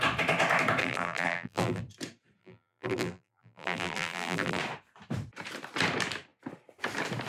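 A clear plastic bag crinkling and rustling in several separate bursts as it is handled and rummaged through. A short vocal sound comes first, in the opening second or two.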